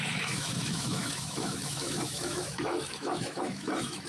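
Spice paste sizzling in oil in a non-stick pan, being fried until the oil separates. From about three seconds in, a wooden spatula stirs and scrapes it in a run of quick strokes.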